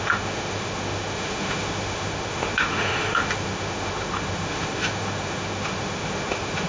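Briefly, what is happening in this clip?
Light clicks and taps of a plastic model train vehicle and its parts being handled on a wooden table. A few sharp clicks stand out.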